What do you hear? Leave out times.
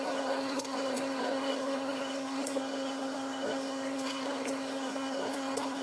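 Hot-air popcorn maker running: its fan motor gives a steady hum over a rush of blown air.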